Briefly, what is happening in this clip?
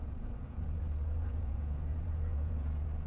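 Passenger train running steadily on the line, a constant low hum and rumble of the moving coach.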